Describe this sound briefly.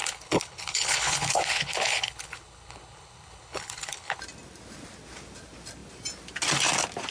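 A hand trowel scoops loose potting mix and pours it into a plastic plant pot, with gritty rustling and scraping and one sharp click.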